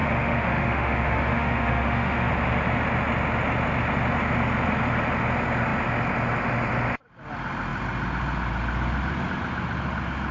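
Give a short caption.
Large diesel farm tractors running steadily, a deep engine rumble under a dense mechanical hiss.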